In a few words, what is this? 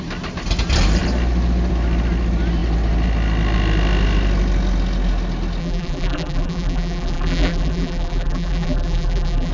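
car engine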